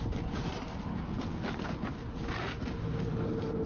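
Cardboard box flaps being pulled open and the straw and fabric contents rustling, with a few crackly scrapes, over a steady low hum.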